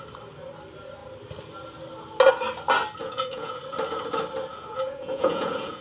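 Chopped cashews, almonds and pistachios sizzling as they brown in a little oil in a nonstick kadhai. From about two seconds in, a wooden spatula stirs and scrapes them around the pan in a run of strokes.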